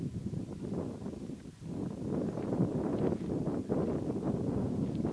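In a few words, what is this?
wind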